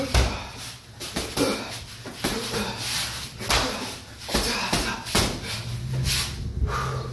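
Boxing gloves punching a hanging heavy bag: a dozen or so irregular thuds, some in quick pairs, with a strong hit about half a second in and another about three and a half seconds in.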